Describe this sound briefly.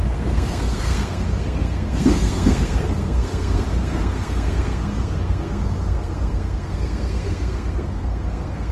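Freight train of refrigerated boxcars rolling past, a steady rumble of steel wheels on rail with clacks over the rail joints.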